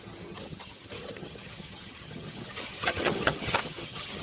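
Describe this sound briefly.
MIG welding arc on steel tubing, a steady hissing crackle.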